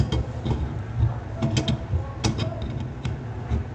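Irregular sharp metallic clicks and taps as a metal tool works against a chrome-plated drain fitting under a wash basin to tighten it, the loudest about two and a half seconds in.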